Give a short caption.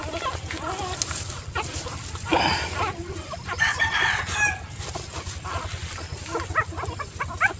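Chickens clucking in short calls.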